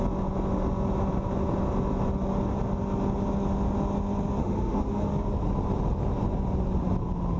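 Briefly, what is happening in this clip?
The Exomotive Exocet's 1.6-litre Mazda Miata four-cylinder engine running hard on track.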